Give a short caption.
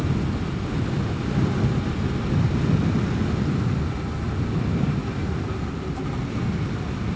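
Vespa GTS 300 scooter's single-cylinder engine running at a steady cruise, mixed with low wind rumble on the microphone.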